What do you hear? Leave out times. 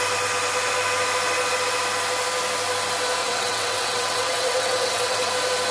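Canaan Avalon 1047 bitcoin miner's cooling fans running just after power-on: a steady whine over rushing air.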